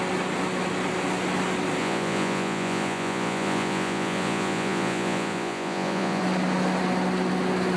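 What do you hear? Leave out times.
International Harvester V549 V8 engine of an Onan 70 kW LP-fuelled standby generator, running steadily at its governed speed.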